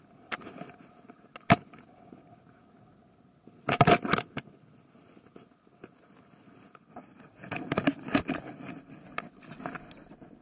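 Handling noise as a caught sea bass is unhooked by hand: sharp clicks, scrapes and rattles of the lure's metal hooks, loudest in a clattering burst about three and a half seconds in. Near the end comes a longer run of clicks and splashing as the fish is lowered back into the water.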